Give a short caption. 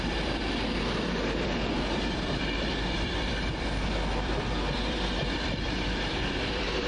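Class 390 Pendolino electric train pulling out past the platform.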